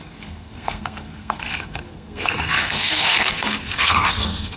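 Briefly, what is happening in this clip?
Crunching of candy-coated Smarties being chewed, in two noisy spells, with scattered small clicks and the cardboard box being handled.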